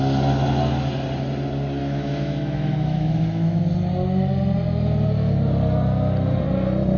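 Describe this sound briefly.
Motorcycle engines passing through a bend, pitch rising and falling with throttle and gear changes as the bikes accelerate out of the curve.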